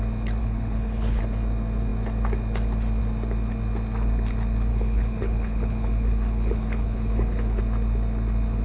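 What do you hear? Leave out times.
A person chewing food close to the microphone, mainly a mouthful of instant noodles, with scattered short wet mouth clicks and small crunches. A steady low hum runs underneath.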